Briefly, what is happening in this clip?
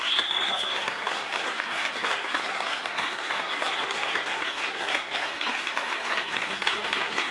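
An audience applauding steadily.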